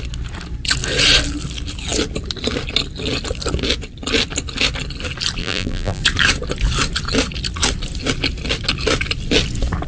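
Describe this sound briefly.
Close-miked eating: crunchy chewing and biting.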